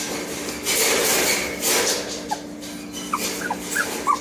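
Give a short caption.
Two-week-old puppy squeaking.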